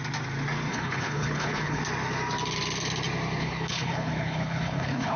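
Lifted Toyota pickup's engine running at low revs as the truck crawls up a rock ledge, its pitch stepping up slightly about a second in. A few sharp knocks and a short hiss about two and a half seconds in.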